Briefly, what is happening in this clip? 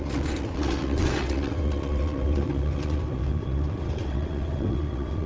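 Inside a Volvo B7TL double-decker bus on the move: a steady engine drone with a driveline whine whose pitch slowly rises and falls as the speed changes. Short rattles of the body and fittings come in bunches now and then.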